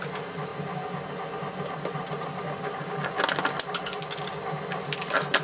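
Twin-shaft industrial shredder running empty: a steady mechanical hum and clatter of its turning cutter shafts. Sharp clicks and knocks come in from about three seconds in and cluster near the end as small balls begin dropping onto the cutters.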